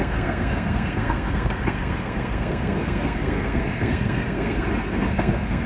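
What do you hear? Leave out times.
Freight train cars, including tank cars, rolling past at steady speed: a continuous rumble of steel wheels on rail with many small clicks and clacks as the wheels cross rail joints.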